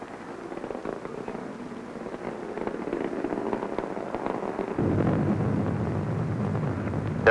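Saturn IB rocket engine noise, a crackling rumble that becomes suddenly louder and deeper about four and a half seconds in.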